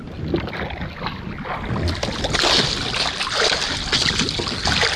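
Sea water sloshing and splashing against a small outrigger boat's hull and floats, with wind on the microphone and a few louder splashes along the way.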